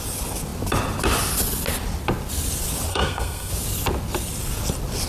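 A cloth rag rubbing wood stain onto a wooden trim strip, a faint scuffing, broken by about six short sharp knocks.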